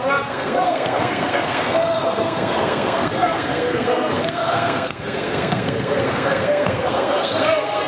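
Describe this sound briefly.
Basketballs bouncing on a hardwood gym floor, a thud now and then over the steady chatter of many voices, echoing in a large gymnasium.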